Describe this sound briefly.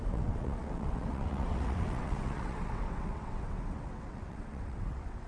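Wind buffeting a camera microphone.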